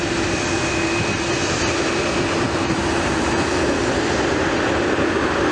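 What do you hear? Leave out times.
Business jet's turbofan engines running loud on the runway, with a high whine that slowly rises in pitch.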